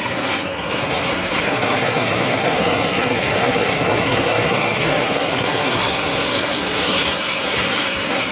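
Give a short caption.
Homemade circular sawmill running, its large toothed blade ripping lengthwise through a coconut-wood beam.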